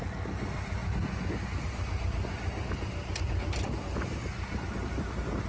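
Wind buffeting the microphone: an uneven, gusting low rumble with no engine note, and two short clicks about three and a half seconds in.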